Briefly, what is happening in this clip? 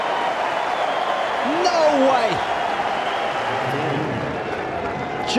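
Tennis rally on a hard court: sharp ball strikes off rackets and shoe squeaks over a hushed stadium.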